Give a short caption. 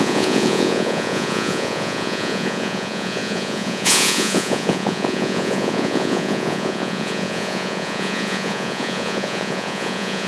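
Freight train of loaded coal cars rolling past, wheels clicking over the rail joints with some wheel squeal under a continuous rattle.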